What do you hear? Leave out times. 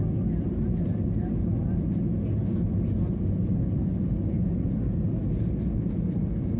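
Airliner cabin noise through landing.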